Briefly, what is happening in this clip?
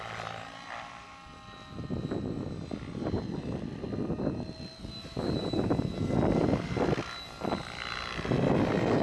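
ATOM 7HV electric RC helicopter flying aerobatics: its main rotor blades swish in loud surges that rise and fall with each manoeuvre, together with a gliding whine from the brushless motor and drivetrain.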